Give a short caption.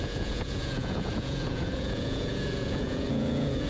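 Off-road race truck's engine running at speed over desert dirt, its pitch rising and falling with the throttle.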